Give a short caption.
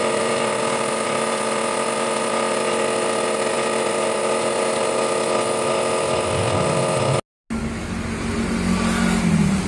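A machine running steadily: a constant mechanical hum with several fixed whining tones that does not change.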